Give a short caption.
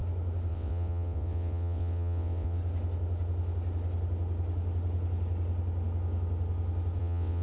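Double-stack intermodal freight train rolling past with a steady low rumble of wheels on rail.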